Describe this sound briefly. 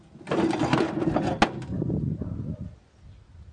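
Handling noises: a wooden board scraped and lifted off a metal-framed box.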